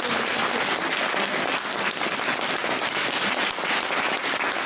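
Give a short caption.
A crowd applauding with dense, continuous clapping.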